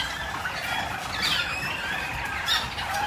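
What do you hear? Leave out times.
Several Harzer Roller (German Roller) canaries singing at once, a dense, overlapping chorus of rolling trills and short chirps that keeps on without a break.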